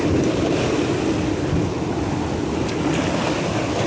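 Sea surf washing and churning against coastal rocks, a steady rushing.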